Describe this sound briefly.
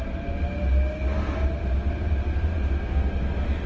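Hyundai Rotem K-Train electric multiple unit heard from inside the carriage, running with a steady low rumble.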